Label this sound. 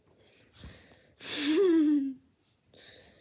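human voice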